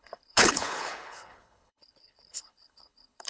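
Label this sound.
shotgun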